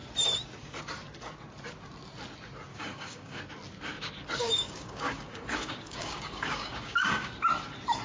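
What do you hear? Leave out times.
Golden retriever panting rapidly and steadily.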